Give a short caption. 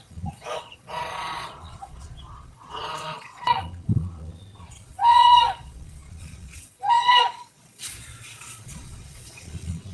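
Poultry calling.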